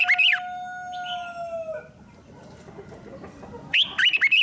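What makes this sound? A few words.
bulbul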